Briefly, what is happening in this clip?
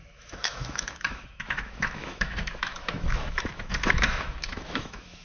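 Close handling noise of a handheld camera rubbing against the arm that carries it: rustling and a low rumble with many sharp clicks and knocks as a room door is opened and walked through.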